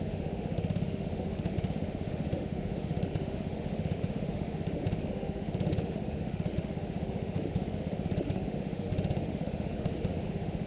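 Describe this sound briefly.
Several small go-kart engines idling steadily together, with no revving.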